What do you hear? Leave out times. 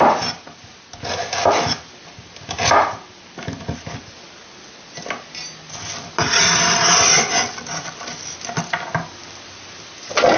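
Chef's knife slicing a white onion on a bamboo cutting board.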